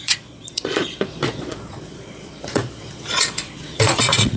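Irregular sharp clinks and knocks of cutlery and dishes being handled, with a cluster of louder knocks a little after three and a half seconds in.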